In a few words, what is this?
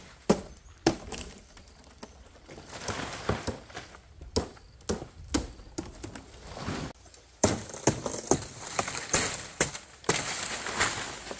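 palm fronds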